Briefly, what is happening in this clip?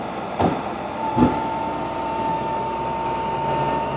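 A work truck's engine running steadily.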